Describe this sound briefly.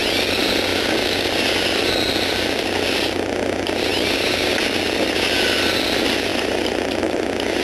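Two Tamiya Universal gearbox motors whirring as they drive the Lego Technic gears and leg linkages of an eight-legged walking robot, the plastic gearing clattering steadily, with a few sharp clicks.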